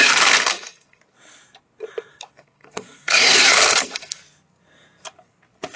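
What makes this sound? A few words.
impact wrench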